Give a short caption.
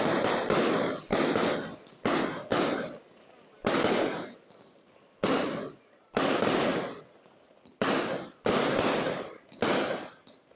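Aerial fireworks display.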